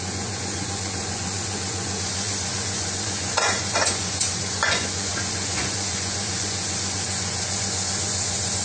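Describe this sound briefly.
Chicken jalfrezi curry sizzling in a pan, with three spells of a utensil stirring and scraping against the pan, over a steady low hum.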